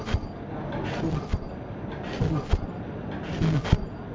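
Non-woven bag making machine running, its cutting and sealing head cycling with a sharp clack about every second and a quarter as each bag is cut off.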